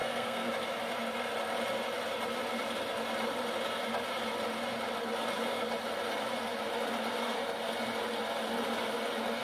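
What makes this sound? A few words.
band saw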